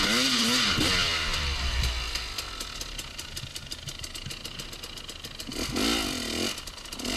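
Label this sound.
dirt bike engine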